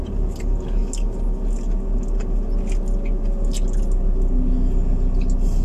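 People chewing food, with scattered clicks and scrapes of plastic spoons against plastic takeaway containers, over a steady low hum.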